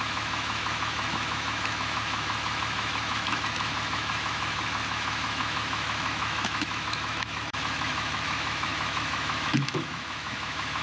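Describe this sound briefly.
Tractor engine idling steadily, with a few sharp knocks as firewood rounds are dropped into its steel loader bucket.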